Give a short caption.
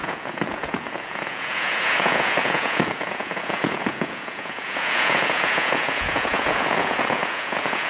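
Professional fireworks display: shells bursting overhead, first in long waves of dense crackling.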